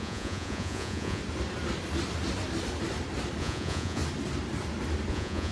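Covered hopper cars of a freight grain train rolling past at speed: a steady rumble of steel wheels on rail, with repeated clickety-clack as the wheels cross rail joints.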